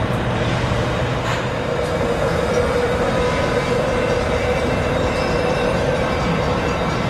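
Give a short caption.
San Diego Trolley Siemens light-rail cars running on street track.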